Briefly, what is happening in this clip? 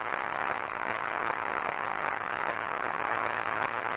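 Audience applause: many hands clapping at once in a dense, even patter.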